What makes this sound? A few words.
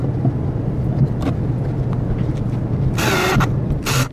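cordless drill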